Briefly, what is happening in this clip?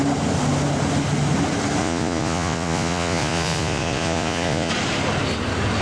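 Off-road SUV's engine working hard at steady revs as it drives through deep floodwater, with the rush and splash of water thrown up by the wheels.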